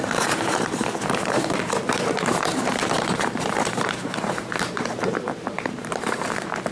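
Origami paper crinkling and rustling in the hands as a flap is pulled out, collapsed and creased: irregular soft crackles, with one sharper crack about four and a half seconds in.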